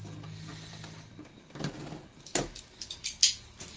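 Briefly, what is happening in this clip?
Cardboard box and white foam packaging being handled and pulled apart.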